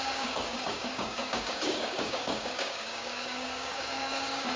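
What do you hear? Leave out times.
Nerf Titan CS-50's motors whirring steadily while the blaster fires darts in full-auto, with scattered sharp clicks.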